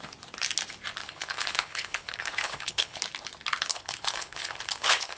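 Clear plastic wrap crinkling and crackling as a sealed sheet of punch-out game cards is handled and unwrapped, in a dense run of small crackles with a louder rustle about four and a half seconds in.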